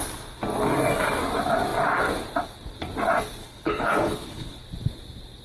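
A spatula scraping and pushing scrambling eggs across the bottom of a cast iron skillet in a series of strokes, with a short knock against the pan near the end.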